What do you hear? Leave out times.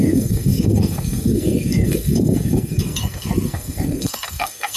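A cow grazing, tearing up and chewing dry grass.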